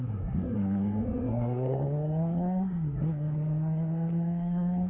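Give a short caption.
2009 Yamaha R6's inline-four engine revving.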